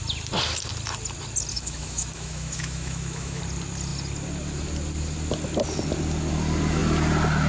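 A steady low motor hum that grows louder toward the end, with a few faint high bird chirps and a couple of sharp clicks.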